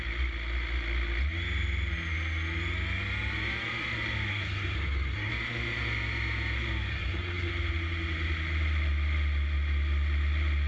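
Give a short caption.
Racing motorcycle engines idling close on board.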